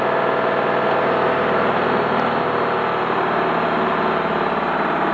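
Bush washing machine spinning a big load on its final fast spin: a steady motor whine with drum rumble, holding speed.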